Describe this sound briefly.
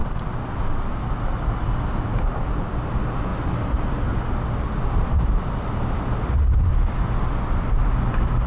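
Steady outdoor background noise with a low, uneven rumble.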